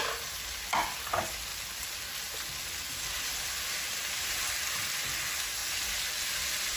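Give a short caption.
Diced pork and tofu sizzling as they fry with onion and chili in a nonstick pan.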